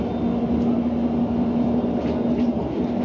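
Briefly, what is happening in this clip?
GVB tram riding along its tracks, heard from inside the car: a steady rumble of wheels on rail under a steady hum, with a few faint clicks.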